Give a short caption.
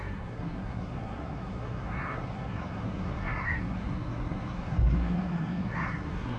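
Birds calling outdoors.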